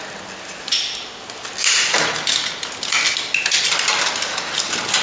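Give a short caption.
Parts of a dismantled fluorescent light fixture being handled on its sheet-metal housing: the metal lampholder rail and fittings clatter and knock.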